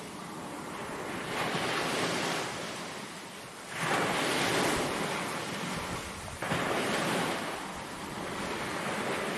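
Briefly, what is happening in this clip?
Rough, stormy surf.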